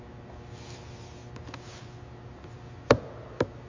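Steady machinery hum in a factory hall, then two sharp knocks about half a second apart near the end, the first one the loudest and ringing briefly.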